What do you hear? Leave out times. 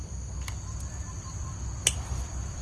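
Insects chirring steadily at a high pitch.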